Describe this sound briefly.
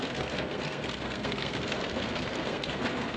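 Thunderstorm rain falling steadily, a dense hiss studded with many sharp drop hits.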